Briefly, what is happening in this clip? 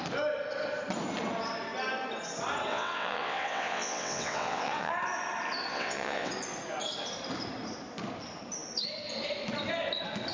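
A basketball dribbled and bouncing on a hardwood gym floor during live play, with players' and spectators' voices, short high sneaker squeaks, and echo from the large hall.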